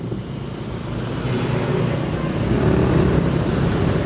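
Riding on a motorcycle: its engine running under wind and road noise, getting louder from about a second in as traffic passes close by.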